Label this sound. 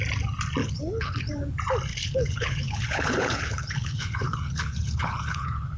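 wading footsteps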